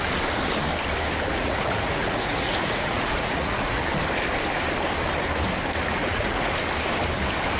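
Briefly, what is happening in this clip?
Choppy sea water sloshing and lapping, with wind on the microphone.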